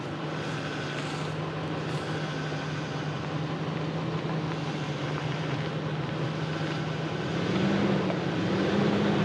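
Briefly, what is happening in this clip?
Ford Ranger pickup's engine running at a slow crawl, holding a steady low note with three brief revs as the truck climbs over the rough track.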